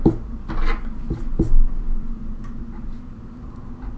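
An eraser rubbing pencil marks off paper in a few short strokes in the first second, with some light knocks, then quieter rustling of hand and paper.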